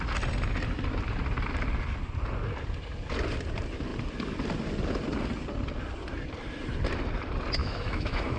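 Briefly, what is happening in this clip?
Downhill mountain bike riding a dirt trail at speed: steady wind rumble on the microphone and tyre noise, with the bike clattering over bumps again and again.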